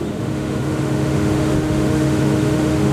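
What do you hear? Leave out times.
Wind and sea rush on an open fishing boat with faint voices.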